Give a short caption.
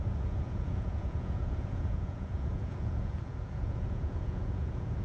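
Steady low rumble of a truck's engine and tyres at highway speed, heard from inside the cab, with a faint steady whine over it.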